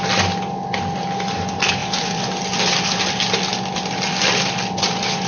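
Irregular crackling and rustling of a refrigerated pie crust's wrapper as the rolled dough is handled and unwrapped, with a faint steady hum underneath.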